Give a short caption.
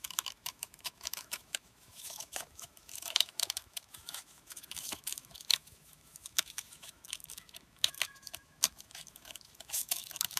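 Velcro (hook-and-loop) straps on a stroller baby nest being pulled tight and pressed down, a series of short ripping and rustling sounds.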